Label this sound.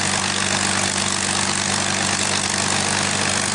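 aircraft engine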